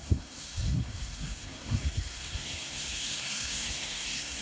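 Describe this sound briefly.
Quarry Hunslet saddle-tank steam locomotive Maid Marian moving slowly with steam hissing.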